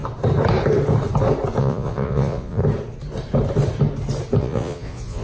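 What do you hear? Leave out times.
Irregular handling knocks and clicks as a cordless drill is picked up and fitted into the drive hub of a Ridgid FlexShaft drain-cleaning machine.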